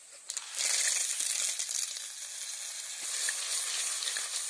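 Snails in their shells going into a pot of hot oil with tomatoes and chillies: a clatter of shells about half a second in, then loud sizzling that carries on.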